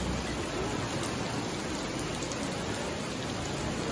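Steady tropical-storm rain falling on an open-air swimming pool and its wet paving.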